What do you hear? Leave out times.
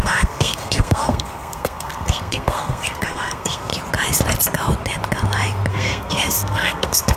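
ASMR whispering close to a microphone, with many short, sharp mouth clicks and lip smacks throughout.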